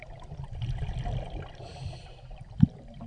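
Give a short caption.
A scuba diver breathing through a regulator underwater.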